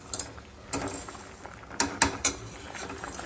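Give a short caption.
Metal kitchen utensils clinking and knocking against a cooking pot while the food is checked as it cooks: about six separate knocks over a steady low hum.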